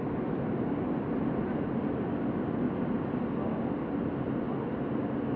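Steady rumble and hum of a New York City subway car, heard from inside the car.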